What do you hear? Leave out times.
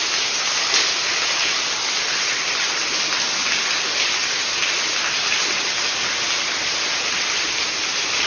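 Water falling and spattering down a wet cave pit, a steady rain-like hiss.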